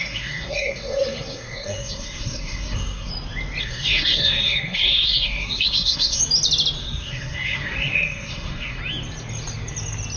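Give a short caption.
A chorus of several songbirds singing, with quick chirps and trills overlapping.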